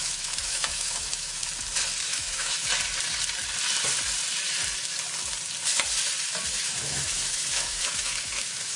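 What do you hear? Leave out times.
Salmon fillets searing in a hot pan: a steady sizzle with scattered small pops of spitting fat.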